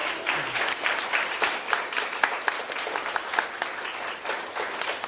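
A small group of people clapping and applauding, with the individual hand claps distinct and irregular.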